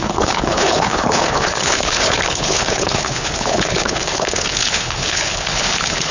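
Ice axe pick chopping and scraping at soft glacier surface ice: a dense run of crunching, crackling strikes as the ice breaks into loose granular crystals, whose bonds the sun has weakened.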